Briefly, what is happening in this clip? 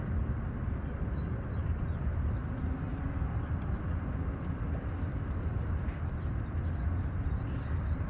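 Steady low rumble of outdoor background noise.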